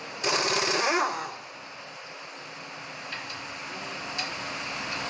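An impact wrench running in one burst of about a second while loosening a wheel lug nut, its pitch falling as it stops; a couple of faint clicks follow.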